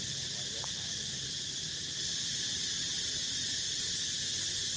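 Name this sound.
insects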